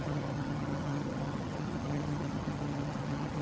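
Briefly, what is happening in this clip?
Heil 5000 rear-loader garbage truck idling.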